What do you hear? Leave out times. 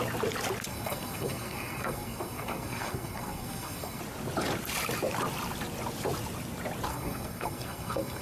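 Small waves lapping and slapping against a fishing boat's hull, with scattered light knocks.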